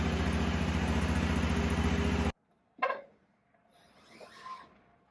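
Kubota zero-turn mower's engine running steadily, cutting off abruptly about halfway through, followed by a single sharp knock.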